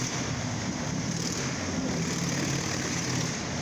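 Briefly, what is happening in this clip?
Motorcycle engines running loud and steady as the bikes ride round the wooden wall of death.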